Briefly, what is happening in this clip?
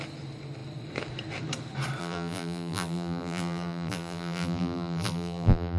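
Handling noise from a phone held close to a wooden floor: rubbing and several sharp knocks.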